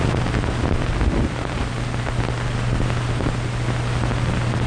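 Old film soundtrack noise: irregular clicks and pops over a low steady hum and hiss, the sharpest click about half a second in.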